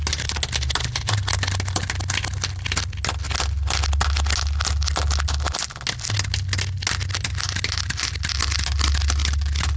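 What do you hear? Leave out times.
Dense, irregular crackling over a steady low hum.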